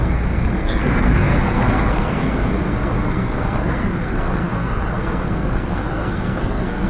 石門區尖鹿里, New Taipei City - Bird and Wind Turbines
Traffic Sound, Bird calls, Wind Turbines
Sony PCM D50 + Soundman OKM II
New Taipei City, Taiwan